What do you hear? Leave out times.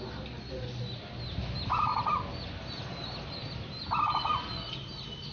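Zebra dove (perkutut) cooing.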